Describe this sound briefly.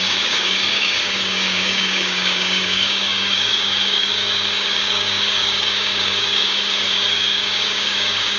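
Personal bullet-style blender with its cup pressed down on the base, its motor running steadily at full speed as it blends fruit and milk into a smoothie.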